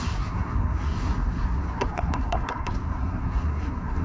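Light metallic clinks of camping cookware knocking together: a quick run of about five taps between one and a half and two and a half seconds in, and a few more near the end, over a steady low background noise.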